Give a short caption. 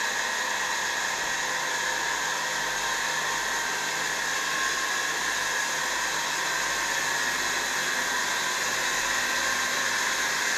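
Straight-line glass edging machine running steadily: its motors and grinding spindles give an even hiss with several steady whining tones.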